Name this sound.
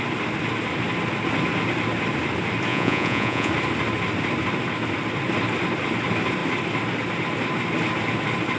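background noise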